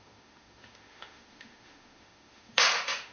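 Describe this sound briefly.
Metal clicks and clatter as a valve spring compressor is released and lifted off a valve spring on a tractor cylinder head.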